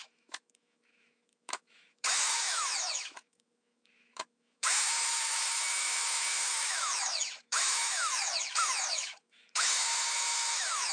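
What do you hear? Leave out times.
Skil handheld belt sander, clamped on its side, running while a purpleheart hardwood spinner blank is pressed against the belt to sand it down to the marked lines.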